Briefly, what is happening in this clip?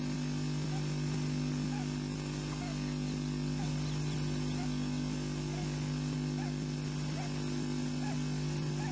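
Steady electrical hum from the nest camera's audio feed, unchanging throughout, with faint short rising notes now and then.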